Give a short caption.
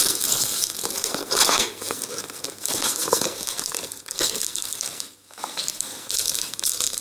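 Foil trading-card pack (Crown Royale basketball) crinkling in the hands and being torn open, in irregular bursts with short pauses.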